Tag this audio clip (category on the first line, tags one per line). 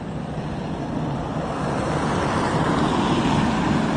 Soundscapes > Urban
car
city
driving
tyres